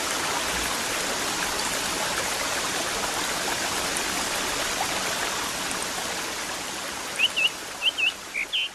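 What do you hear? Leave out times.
Steady rushing of running water with short groups of bird chirps now and then.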